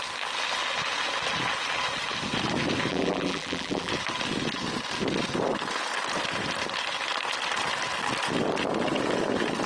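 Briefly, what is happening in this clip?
Bicycle tyres crunching steadily over a loose gravel trail, a constant crackling rattle.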